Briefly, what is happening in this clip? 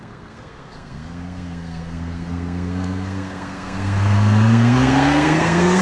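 Engine of a tuned Audi estate pulling away: a low steady note as it rolls past.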